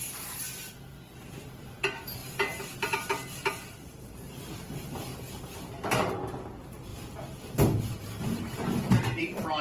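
Pre-rinse sprayer hissing briefly onto stainless steel fryer parts in a plastic dish rack, then a quick run of metal clinks with short ringing, and two louder knocks later as the parts are shifted in the rack.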